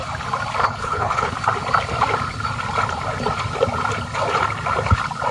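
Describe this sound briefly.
Small irregular splashes and sloshing of shallow muddy water as hands grope inside bamboo polo fish traps pressed into the water, over a low steady rumble.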